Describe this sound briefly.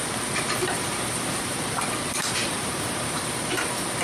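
Irregular light metallic clicks and taps, about ten of them, as the TIG torch, filler rod and gloved hands touch the sheet-metal workpiece and steel fixture table, over a steady background hiss.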